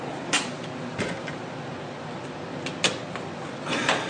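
A few light, sparse metal clicks and knocks of hand tools and steel parts being handled on a go-kart frame while a stuck steering bolt is worked free.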